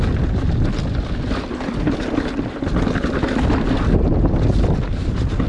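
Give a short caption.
Wind rushing over the microphone of a mountain bike descending a rocky trail at speed, with tyre noise and a constant ticking rattle from the bike.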